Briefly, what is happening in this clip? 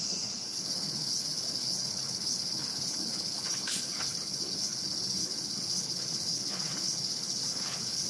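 A steady, high-pitched chorus of summer cicadas, swelling and easing in waves.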